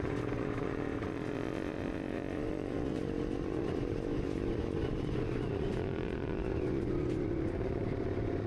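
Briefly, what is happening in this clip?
Bored-up Yamaha Vixion's single-cylinder four-stroke engine running steadily under way, heard from the rider's seat with wind rush.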